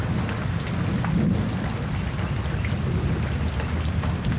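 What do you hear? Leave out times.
Steady rain falling on forest foliage.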